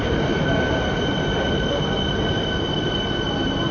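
Electric suburban train moving along the station platform: a steady rumble of the cars with a steady high-pitched squeal held over it.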